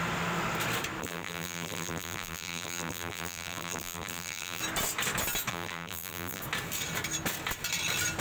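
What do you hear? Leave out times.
Stirrup bending machine running, its bending arm folding steel rod into square stirrups: continuous metallic clinking and clattering over a steady motor hum.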